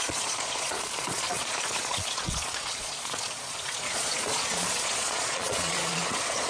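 Sliced onions sizzling in hot oil just after going into the pot, a steady hiss with scattered crackles and pops, while a spatula stirs them.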